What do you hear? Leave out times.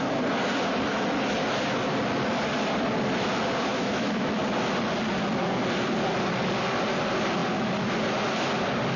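AV-8 Harrier's Rolls-Royce Pegasus vectored-thrust turbofan running loud and steady as the jet hovers and moves slowly on engine thrust.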